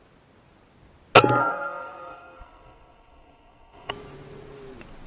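A single shot from an Air Arms S510 .177 sub-12 ft/lb pre-charged pneumatic air rifle about a second in: a sharp crack with a metallic ring that fades over about a second. Quieter mechanical clicks and a short steady hum follow a few seconds later.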